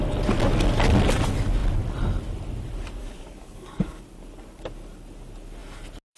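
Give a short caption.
Loud low rumble of wind buffeting and road noise on a car's dashcam microphone in a windstorm.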